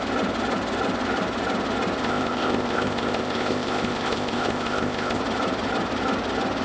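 Two coupled ČD class 751 diesel locomotives, their six-cylinder ČKD diesel engines running steadily with no exhaust silencers fitted, so the exhaust is unmuffled.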